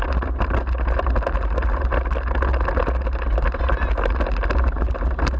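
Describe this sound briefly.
Steady wind rumble on the microphone, with the rattle and crunch of a dog-pulled rig's wheels rolling fast over a gravel track.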